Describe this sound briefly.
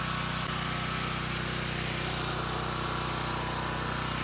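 Craftsman 7000-watt portable generator engine running at a steady speed on its first break-in run, just after its electric start.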